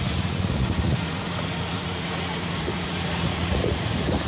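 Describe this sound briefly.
An engine running steadily at an even pitch, a low hum with no revving.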